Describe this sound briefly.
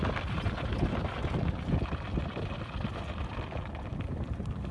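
Wind rumbling on the microphone, mixed with a continuous crackle of small clicks and a few louder pops.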